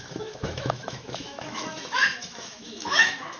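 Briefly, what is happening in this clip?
A baby vocalizing while playing.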